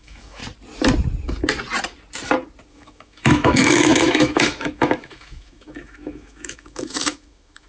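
Hands working at a soldering bench: irregular short scratchy scrapes, rustles and light knocks as parts and tools are handled, loudest in a busy cluster a little past the middle, over a faint steady low hum.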